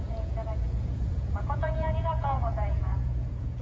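Steady low rumble of the Garinko III drift-ice sightseeing ship's engines under way as it moves away from the quay through drift ice.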